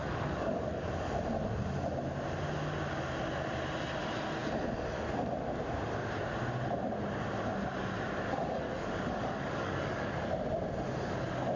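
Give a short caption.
Steady rushing noise of wind and moving water, with a faint low rumble underneath.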